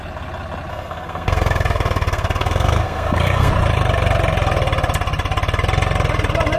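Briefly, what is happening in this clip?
Diesel tractor engines of a Mahindra Arjun 555 and a Swaraj 744 FE idling.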